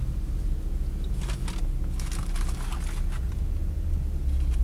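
Paper crinkling and rustling in bursts, about one and a half seconds in and again from about two to three and a half seconds in, over a steady low rumble.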